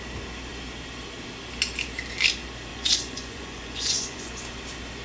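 Handheld garlic crusher being squeezed over a pot: about five short, sharp metal clicks and scrapes, starting about one and a half seconds in.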